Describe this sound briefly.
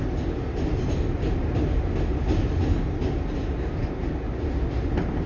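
Subway train running: a steady low rumble heard from inside the car, with a few faint clicks from the wheels on the track.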